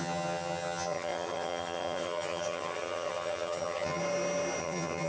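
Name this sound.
3D printer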